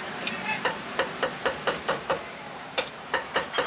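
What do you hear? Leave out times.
Meat cleaver chopping braised pork offal on a wooden chopping block.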